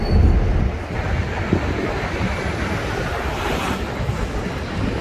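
Wind buffeting the microphone on the open top deck of a moving double-decker tour bus, in low gusty rumbles, over the steady noise of city traffic.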